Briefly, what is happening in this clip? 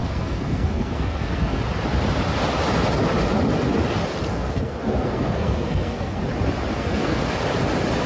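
Big sea waves surging and breaking on a beach, with wind buffeting the microphone.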